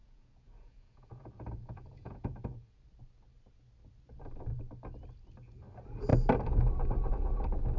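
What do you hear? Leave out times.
Water splashing, with knocks and rattles against a plastic kayak, as a hooked largemouth bass is brought alongside and lifted aboard.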